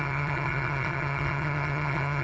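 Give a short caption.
ATV engine running at a steady speed.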